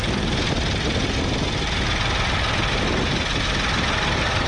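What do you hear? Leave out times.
The David Brown 770 Selectamatic's 2.4-litre three-cylinder diesel engine running steadily under load while the tractor pulls a two-furrow mounted plough through the soil.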